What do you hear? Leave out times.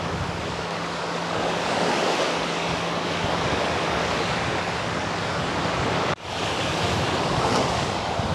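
Black Sea surf.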